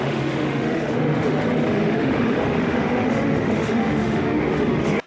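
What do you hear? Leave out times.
Race car engines running on the track.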